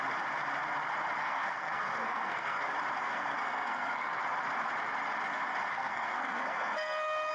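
Steady crowd chatter, and about six and a half seconds in one short horn blast, under a second long and steady in pitch, from a sound-fitted model diesel locomotive.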